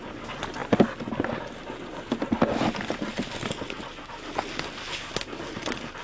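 Pig-hunting dog panting, with rustling of ferns and undergrowth and irregular clicks and snaps, the sharpest about a second in.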